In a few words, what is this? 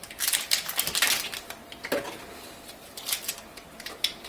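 plastic wrapper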